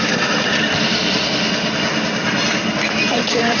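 Distant CN GP38-2W diesel switcher locomotive running steadily as it moves a cut of freight cars through the yard, heard as a faint steady drone under open-air noise. A voice comes in near the end.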